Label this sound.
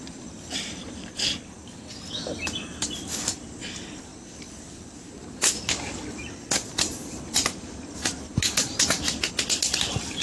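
outdoor ambience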